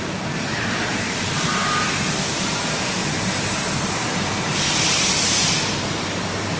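Steady mechanical hum of a powered-up Citizen Cincom L32 sliding-head CNC lathe. A short burst of hiss comes about four and a half seconds in.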